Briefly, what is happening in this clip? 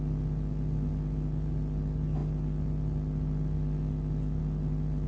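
Steady, even machine hum of a running motor such as a fan, holding the same several pitches throughout, with a few faint soft clicks of chewing soft cake.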